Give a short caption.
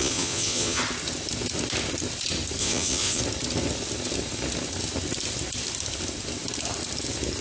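Crackling fire: a steady low rush with sharp, irregular pops and snaps scattered throughout.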